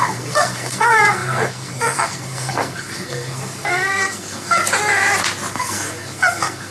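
Newborn beagle puppies squeaking and whimpering while they nurse: a string of about eight short, high calls, some wavering up and down in pitch.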